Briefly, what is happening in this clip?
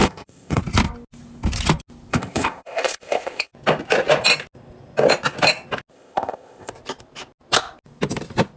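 Packaged snacks and bottles being set one by one into plastic fridge bins: a quick, uneven run of plastic clicks and knocks.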